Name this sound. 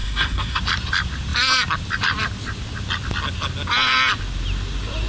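duck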